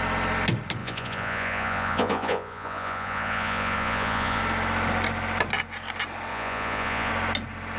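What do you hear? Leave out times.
A small engine running steadily at a constant speed, a level hum that does not change. Metal clinks and knocks come now and then from hand tools and parts being worked on the snowmobile's ski suspension.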